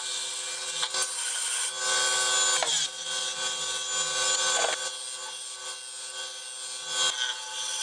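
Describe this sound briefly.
Pine blank being turned on a wood lathe: the lathe's steady motor hum under the hiss and scrape of a hand-held turning tool cutting shavings from the spinning wood.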